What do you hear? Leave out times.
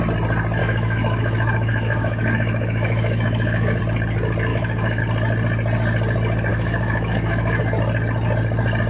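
A fishing boat's inboard engine running steadily at cruising speed, with water rushing along the hull.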